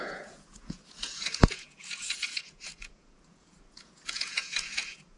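Short bursts of splashing from a hooked cutthroat trout thrashing at the surface on a fly line, with a single sharp knock about one and a half seconds in.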